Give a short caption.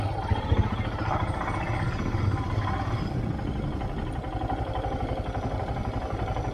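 Motorcycle engine running steadily while riding over a rough, unpaved track.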